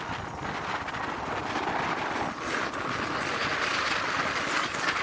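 Motorcycle riding at speed on a road, its engine and road noise mixed with wind rushing over the microphone; the rush gets louder from about two seconds in as the bike speeds up.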